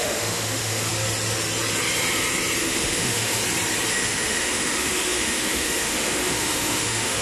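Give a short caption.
Steady running noise of an automatic bed-roll band saw cutting machine's electric motors: a constant low hum under an even hiss.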